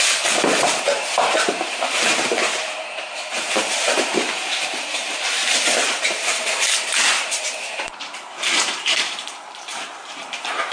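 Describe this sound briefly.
Plastic bags rustling and cardboard boxes being handled during unpacking, with irregular knocks and clatters.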